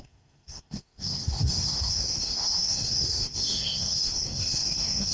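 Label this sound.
insects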